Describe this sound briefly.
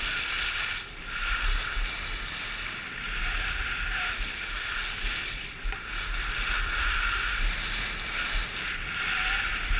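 Skis carving turns on firm, freshly groomed corduroy snow.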